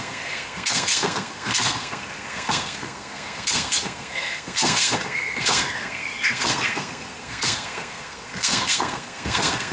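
Garden trampoline being bounced on: a thump and spring clunk at each landing, about once a second, with an occasional short high squeak.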